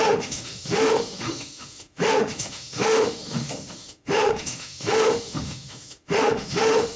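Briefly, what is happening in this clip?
SMT460 pick-and-place machine running.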